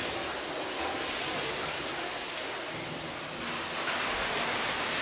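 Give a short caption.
Gimson steam beam engines running.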